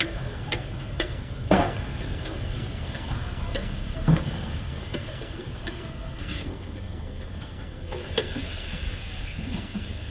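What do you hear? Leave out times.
Mutton liver (kaleji) sizzling as it fries on a tawa, with a metal spatula clinking and scraping against the griddle as it is stirred.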